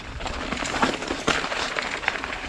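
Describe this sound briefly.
Orbea Occam mountain bike rolling down a narrow dirt and stone trail: tyres crunching over the ground, with scattered clicks and knocks as the bike rattles over bumps.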